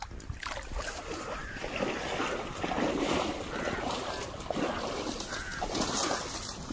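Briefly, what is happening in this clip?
Dry reeds rustling and crackling, with splashing, as someone moves and wades through a shallow reed bed.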